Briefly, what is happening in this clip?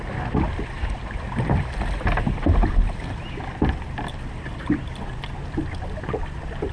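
Irregular knocks, taps and clicks of handling on a bass boat's deck while a hooked bass is being unhooked by hand.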